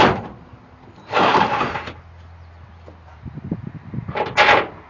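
A cordless drill runs in two short bursts in the drilled hole through the steel hitch rail: the first very brief and sharp, the second about a second long. Near the end come a run of light metal clicks and clinks as a carriage bolt is handled and set into the hole.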